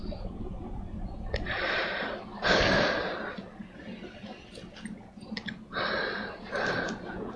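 Breaths taken close to a headset microphone in a pause between recited verses: a pair of breaths about one and a half and two and a half seconds in and another pair around five and a half and six and a half seconds in, with faint mouth clicks between them.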